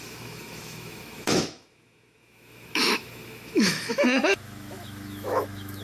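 Rubber party balloon bursting under a rabbit lying on it: one sharp bang about one and a half seconds in. A person's voice cries out a couple of seconds later.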